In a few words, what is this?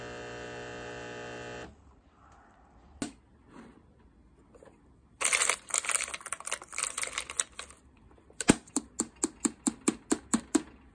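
coffee machine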